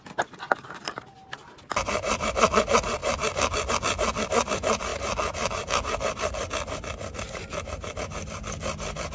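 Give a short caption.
Metal snips cutting a plastic bottle, a few sharp snips, with birds calling now and then.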